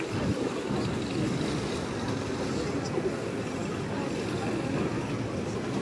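Busy pedestrian street ambience: a steady low rumble with indistinct voices of passers-by.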